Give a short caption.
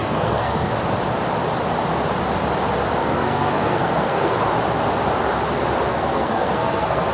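Two EMD SD40-3 diesel locomotives (16-cylinder two-stroke engines) working hard at low speed under a heavy train of 140-plus cars.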